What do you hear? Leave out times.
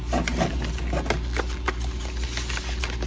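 Paper packaging rustling and clicking as a sheet of thin metal cutting dies is slid out of its paper sleeve by hand.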